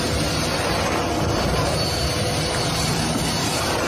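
Vacuum cleaner running with a steady hiss and a faint high whine.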